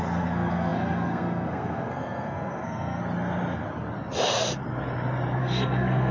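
A vehicle engine running with a steady low hum that drops in pitch about four seconds in. A short hiss comes at that moment, and two briefer hisses follow near the end.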